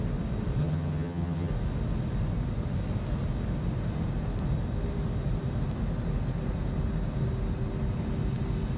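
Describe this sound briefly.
Cabin noise of an Airbus A320-family airliner descending: the steady roar of the jet engines and airflow over the fuselage, with a steady hum of constant pitch running through it.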